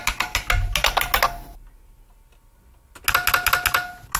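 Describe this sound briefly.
Emulated IBM Model M buckling-spring keyboard clacks from the bucklespring program as a line is typed: four quick runs of sharp, slightly ringing key clicks.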